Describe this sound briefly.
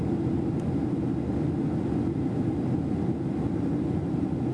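Airliner cabin noise in flight: the steady, even low rush of the engines and airflow heard from inside the cabin.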